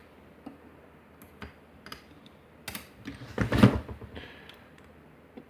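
Scattered light clicks and taps of metal tweezers and small lock pins against a disassembled lock cylinder and pin tray, with a louder knocking cluster about four seconds in.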